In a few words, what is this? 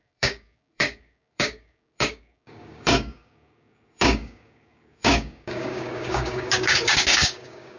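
power tool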